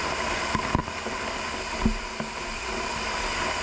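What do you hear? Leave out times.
Fire hose nozzle spraying water.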